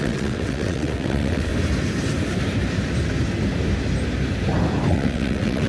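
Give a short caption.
Freight train's cars (tank cars and covered hoppers) rolling past at close range: a steady rumble of steel wheels on the rails, with a continuous run of rapid clicks.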